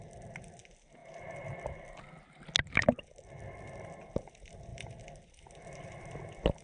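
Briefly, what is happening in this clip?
Underwater water noise against the camera housing.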